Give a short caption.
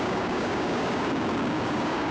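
F/A-18 Hornet fighter's twin General Electric F404 turbofan engines: loud, steady jet noise as the aircraft flies a display pass.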